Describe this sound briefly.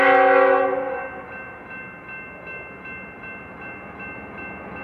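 Diesel freight locomotive's air horn sounding the grade-crossing signal as the train approaches.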